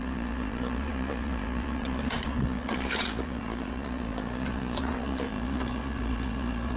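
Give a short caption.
Scattered light clicks and taps of the plastic blister-pack packaging being handled.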